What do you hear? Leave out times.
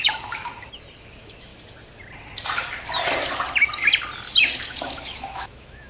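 Songbirds chirping and calling in two bursts of quick, rising and falling notes, with a short lull between them.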